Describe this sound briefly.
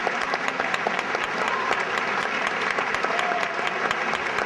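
Concert audience applauding, a dense, steady mass of clapping that keeps going without a break.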